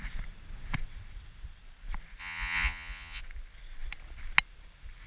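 Handling noise and footsteps while a spinning rod is carried and set up: a run of sharp, irregular clicks and knocks, about six in all, over a low rumble.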